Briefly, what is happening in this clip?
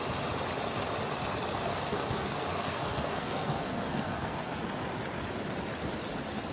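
Small mountain stream running over rocks.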